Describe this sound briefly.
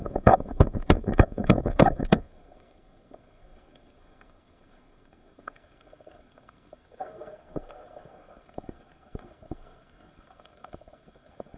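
Muffled underwater sloshing and rustling from a snorkeler swimming with the camera.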